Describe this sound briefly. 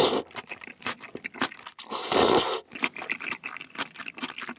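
Close-miked mouth sounds of eating tteokbokki in red sauce.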